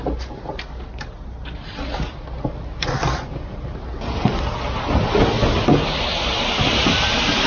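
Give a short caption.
Wet concrete sliding down a ready-mix truck's chute and spilling onto the slab.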